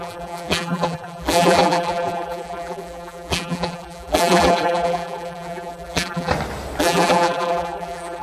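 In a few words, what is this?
fireworks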